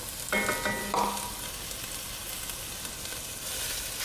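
Chopped onions sizzling steadily in hot bacon lard in an enameled cast-iron pot, just added to start sautéing. A few sharp taps and a brief squeak about a second in, the loudest a single tap.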